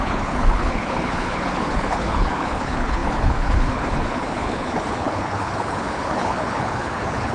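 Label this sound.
tram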